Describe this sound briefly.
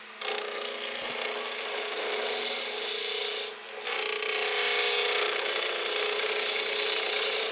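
Wood lathe running.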